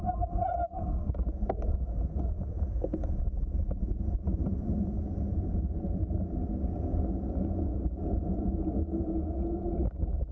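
Bicycle riding along a trail: low, steady wind noise on the microphone with rumble from the tyres and frame, and a few short clicks and rattles.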